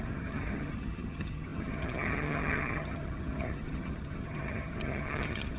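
Wind rumbling on the camera's microphone, with patches of soft hiss coming and going.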